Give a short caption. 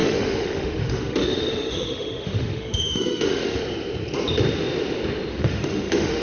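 A squash rally: the ball cracking off rackets and the front and side walls again and again, echoing around the court, with short sneaker squeaks on the wooden floor between shots.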